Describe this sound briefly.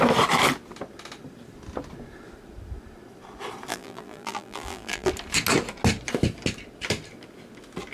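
Cardboard packaging being handled as a boxed model truck is pulled out of its shipping box: irregular scraping, rubbing and rustling of cardboard.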